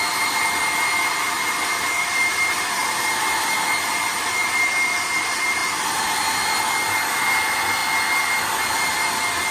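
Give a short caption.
Handheld hair dryer running steadily, blowing warm air onto a wet dog's coat: a constant rush of air with a steady high whine.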